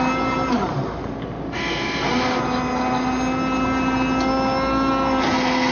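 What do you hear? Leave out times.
Automatic drinks machine dispensing hot chocolate.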